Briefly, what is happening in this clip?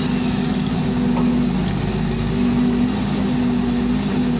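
Volvo EC210D crawler excavator's diesel engine running steadily with a constant low hum while the boom and bucket work.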